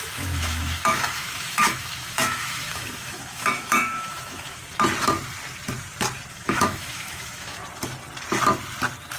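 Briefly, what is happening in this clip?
Metal spoon stirring and scraping chilli sambal in an aluminium pan.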